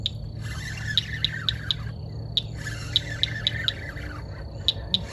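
Birds calling: runs of short, high chirps repeated about four times a second, with other warbling bird calls beneath them.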